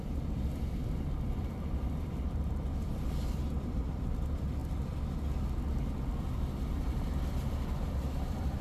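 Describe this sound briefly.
Steady in-cabin road noise of a car driving on a wet road: a constant low rumble from the engine and tyres.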